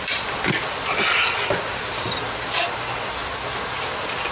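Hands handling an opened CD player: a few sharp clicks and knocks with a short rustle, the two loudest clicks in the first second.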